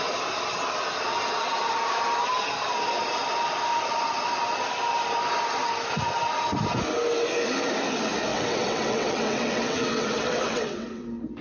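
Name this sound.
hair dryer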